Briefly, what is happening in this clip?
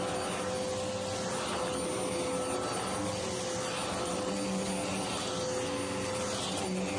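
Hoover bagless upright vacuum cleaner running steadily on a shag rug, its motor giving a constant airy roar under a steady whine. Scattered clicks come from grit and small debris being sucked into the nozzle.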